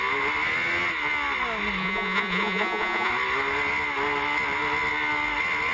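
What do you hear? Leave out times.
Small open-wheel single-seater race car's engine heard from onboard, loud throughout, its pitch climbing under acceleration and dropping back as the throttle is lifted for corners, over and over.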